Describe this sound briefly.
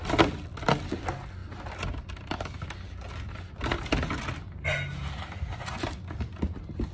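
Irregular crinkling and rustling as a plush toy and its packaging are handled and put away, with a few soft knocks.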